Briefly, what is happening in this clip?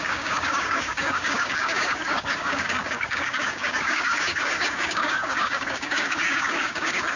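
A large flock of mallards and white domestic ducks quacking all at once in a dense, unbroken chorus as they crowd around to be fed.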